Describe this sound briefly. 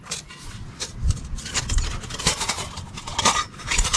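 Thin steel panels of a flat-pack folding twig stove clinking and scraping against each other as they are unfolded and fitted together, in quick irregular clicks.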